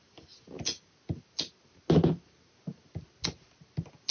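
Photopolymer rubber-stamp block being pressed down and lifted on cardstock over a stamping mat, repeated stamping that gives separate sharp clicks and soft knocks at uneven intervals, about four louder ones with fainter taps between.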